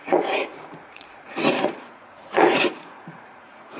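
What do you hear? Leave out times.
Small knife cutting slices from a fruit on a plastic cutting board.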